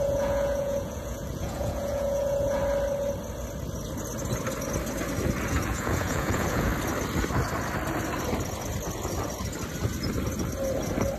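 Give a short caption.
Diesel engine of earthmoving machinery running steadily, with a squealing tone that comes and goes, at times in quick pulses, and a few short rushes of louder noise.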